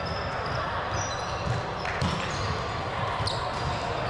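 A ball being struck and thudding on a hard gym court, with short sneaker squeaks over a steady background hum of the hall. Sharp hits come about two seconds in and again about three and a half seconds in.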